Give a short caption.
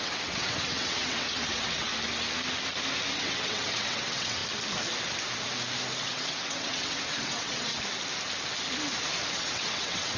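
Heavy tropical downpour falling steadily on paved ground, a dense even hiss of rain.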